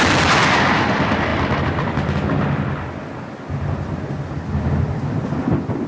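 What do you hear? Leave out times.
Heavy tropical rain falling steadily, with thunder from close lightning strikes.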